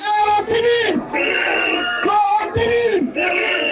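A man shouting a rally call through a microphone and loudspeakers, over crowd noise. The call comes in two parts, a lower shout then a higher held cry, given twice.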